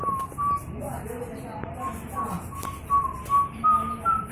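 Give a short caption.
A person whistling a tune: a single clear pitch stepping up and down through short notes, with a couple of faint clicks.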